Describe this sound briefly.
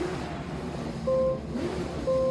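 Motor-race start sequence.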